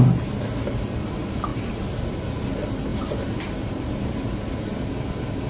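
Freshly washed, wet water spinach tipped from a plastic colander into a stainless steel bowl, landing with one short loud clatter at the start. A steady background hiss follows, with a few faint taps.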